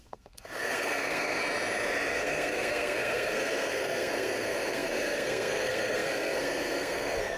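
Electric heat gun switched on about half a second in, its fan and heater running with a steady whir, then switched off near the end, the fan winding down. It is shrinking heat-shrink tubing down over a wire splice.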